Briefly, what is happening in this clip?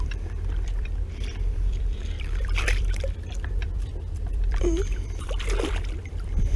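Hooked rainbow trout thrashing at the surface, water splashing in short bursts a few times.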